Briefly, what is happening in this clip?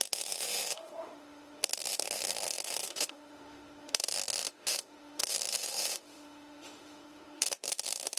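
Gas MIG welder arc crackling and hissing in repeated short bursts, stitch-welding a steel repair patch.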